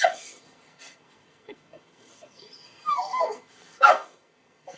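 A young boxer dog whimpering, with one falling whine of about half a second past the middle of the clip. Three short sharp sounds stand out, the loudest events in the clip, with a few small ticks between them.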